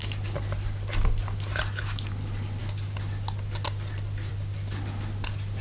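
Scattered small clicks and taps of a metal phone case being taken apart by hand, as the aluminium front frame is lifted off the phone. The sharpest click comes about a second in, over a steady low hum.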